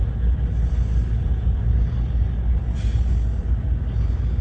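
Steady low rumble of a ferry underway at sea, heard from inside a passenger deck. A faint click comes about three seconds in.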